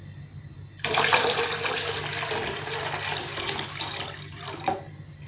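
Milk poured in a steady stream from a plastic jug into a wok of milk, starting suddenly about a second in and tapering off after about four seconds.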